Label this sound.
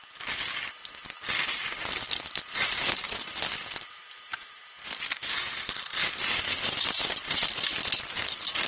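ice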